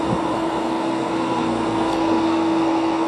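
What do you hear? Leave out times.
Fire engine (a pump tender) driving past on a town street.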